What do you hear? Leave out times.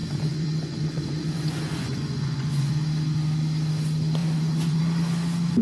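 An engine running steadily with a constant low hum.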